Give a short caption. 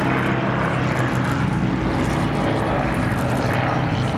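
Propeller aircraft engines in three shots joined by sudden cuts. First, a P-51D Mustang's Packard Merlin V-12 runs steadily on the ground.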